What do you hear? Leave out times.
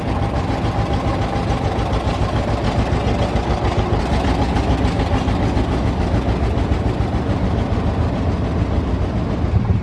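Old tractor engines running as tractors drive slowly past.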